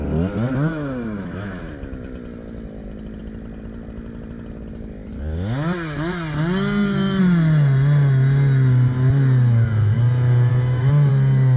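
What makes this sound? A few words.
chainsaw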